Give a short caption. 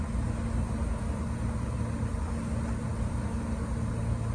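Steady hum of a New York subway train standing at the platform, its ventilation and on-board equipment running, with a constant low drone and a steady tone above it.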